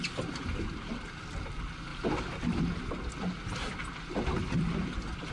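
Wind buffeting the microphone on a fishing boat at sea, over a steady low rumble, with irregular low thumps and knocks.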